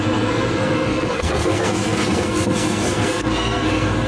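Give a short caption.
Steady mechanical hum.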